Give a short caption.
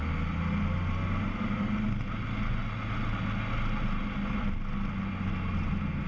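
Motorcycle engine running while riding, heard from the bike, with wind noise on the microphone; the engine pitch rises briefly several times with the throttle.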